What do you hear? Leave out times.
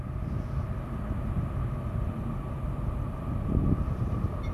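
Approaching diesel freight train: a low rumble that grows steadily louder.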